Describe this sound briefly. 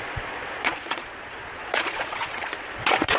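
An axe chopping lake ice.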